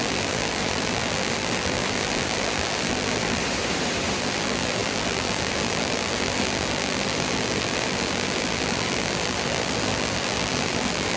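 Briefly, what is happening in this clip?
Waterfall rushing steadily down a narrow rock chute, an even, unbroken wash of falling water.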